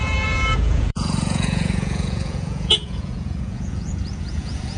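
A brief car horn toot, then after an abrupt cut a vehicle engine running steadily, with a sharp click about three seconds in.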